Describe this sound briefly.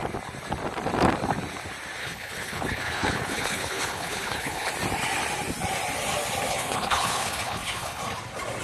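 Covered hopper cars rolling slowly past on the rails during switching, with steady wheel-on-rail noise.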